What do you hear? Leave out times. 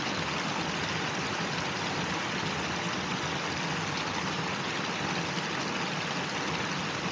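Water from a plaza fountain's wall jets falling into its basin: a steady, even splashing hiss.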